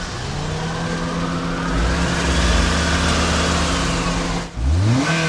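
Car's electric power window motor whirring as the glass winds up. Its pitch rises as it starts and then holds steady, and a second short rising whir follows near the end.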